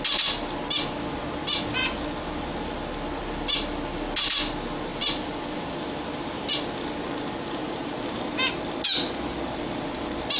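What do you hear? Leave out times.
Zebra finches calling: short, nasal, honking beeps, about thirty of them, coming singly, in pairs or in quick clusters at irregular intervals, over a faint steady hum.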